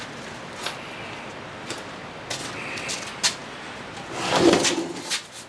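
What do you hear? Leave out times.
Metal shop equipment (an outboard stand and a wheeled hand truck) being handled. A few light knocks and clanks come first.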